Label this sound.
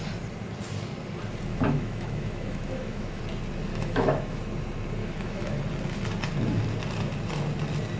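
scraping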